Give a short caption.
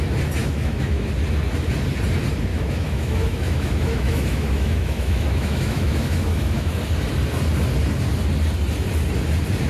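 Freight train cars rolling past close by: a steady heavy rumble of steel wheels on the rails with clacking over the track.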